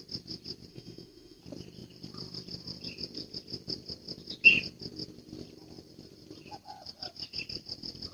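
Insects chirring in a fast pulsing trill, about eight to ten pulses a second, with faint low rustling and one sharp click about halfway through.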